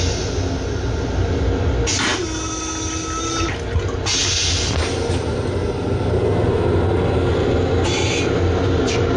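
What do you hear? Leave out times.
Commuter railcar toilet flushing.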